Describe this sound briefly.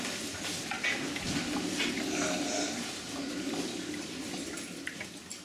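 Fattening pigs rooting and feeding at a trough, a steady rustling and snuffling with scattered sharp clicks and knocks of snouts against the trough and pen.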